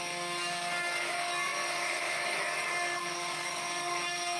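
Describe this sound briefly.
Homemade CNC router's spindle motor whining steadily as its bit carves a relief into a wooden board.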